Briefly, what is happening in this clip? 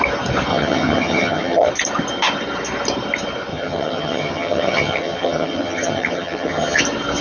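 Close-up wet mouth sounds of soft chocolate mousse cake being eaten: scattered short smacks and sticky clicks.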